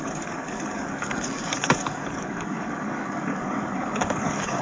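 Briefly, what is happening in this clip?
Brushed RC4WD 20T electric motor and drivetrain of a 1/10-scale MST CFX RC crawler whining with a wavering pitch as it drives off-road, with scattered clicks and knocks from the ground under the tyres.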